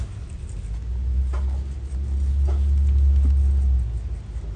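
A shaker bottle of chili-lime seasoning (Tajín) being shaken over a plate of cucumber slices: a few faint taps and rattles, about one a second. A low rumble swells under them for about three seconds in the middle and is the loudest sound.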